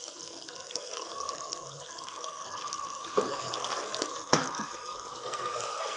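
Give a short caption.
Potato and cauliflower curry sizzling in a metal pan as a spatula stirs it, with a few sharp knocks and scrapes of the spatula against the pan.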